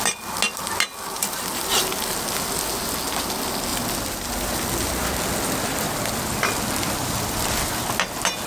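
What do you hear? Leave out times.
Egg and shredded ham sizzling steadily on a hot flat steel griddle.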